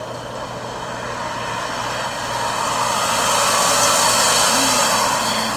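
A passing vehicle, heard as a rushing noise that swells gradually to a peak about four seconds in and then eases off a little.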